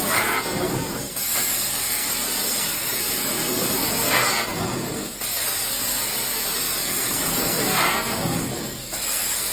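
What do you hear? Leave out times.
Carpet-extraction wand spraying cleaning solution into a heavily soiled carpet and vacuuming it back up.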